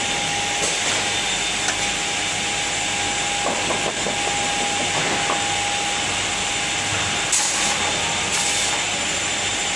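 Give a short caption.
Steady industrial din of a lumber planing, trimming and stacking line: chain transfer conveyors and rollers running, with a steady whine over the noise.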